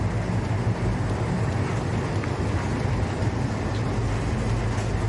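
Steady rushing noise over a low mechanical hum, unchanging and fairly loud.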